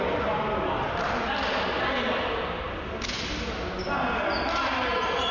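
Players' voices echoing in a large sports hall, with a volleyball bounced on the floor and a few sharp smacks, the loudest about three seconds in.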